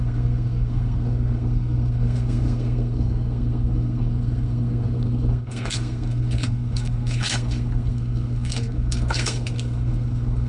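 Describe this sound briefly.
Dwarf caiman crunching a fish head in its jaws.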